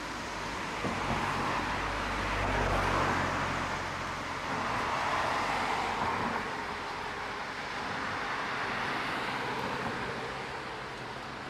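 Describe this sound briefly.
Airbus EC135 P2 helicopter's twin turbine engines running at ground idle with the main rotor turning after landing.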